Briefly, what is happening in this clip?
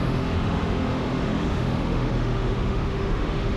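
City street traffic.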